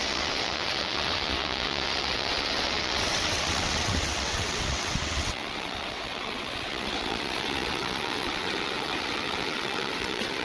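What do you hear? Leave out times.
Shallow rocky river rushing and babbling over stones in riffles, a steady rush of water.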